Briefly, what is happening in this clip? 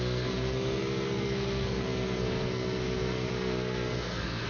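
Small motor scooter's engine running under way, its pitch rising and falling several times as the rider speeds up and eases off, over a steady rush of wind and road noise.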